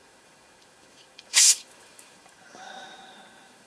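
A short hissing blast of aerosol carb cleaner squirted through its red extension straw into the passages of a chainsaw carburetor, followed about a second later by a faint, brief tone.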